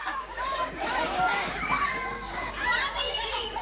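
Several overlapping high-pitched voices of children and adults talking and calling out at once.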